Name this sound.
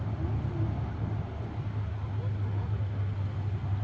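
boat engine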